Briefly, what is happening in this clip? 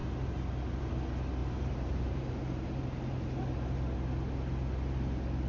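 A water pump's engine running steadily, with the rushing hiss of a high-pressure water jet from a hose blasting into wet sand.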